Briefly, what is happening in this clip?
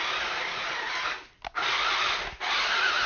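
Toy remote-control tracked blaster mech driving over a hard floor: its small electric drive motors and gearboxes whirring in stop-start runs. Many short bursts come first.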